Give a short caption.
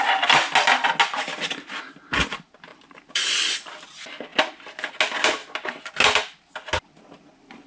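Hollow 3D-printed plastic wing sections handled and pushed together over cardboard and a carbon wing spar: irregular rubbing, scraping and light knocks of plastic.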